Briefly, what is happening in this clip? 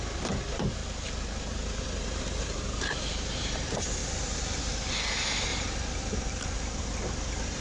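Car doors of a Kia Morning hatchback being handled.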